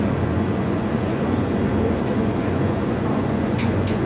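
Steady low room hum with a faint hiss and no speech, broken near the end by two short sharp clicks.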